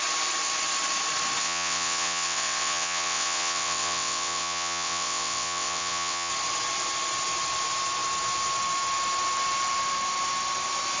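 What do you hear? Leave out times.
Turbine-powered RC scale model of a Sikorsky S-64 Skycrane helicopter in flight: its model gas turbine gives a steady high whine with a strong hiss above it. The sound swells and eases a little as the helicopter moves about overhead.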